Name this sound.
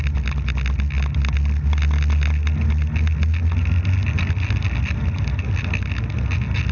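snowmobile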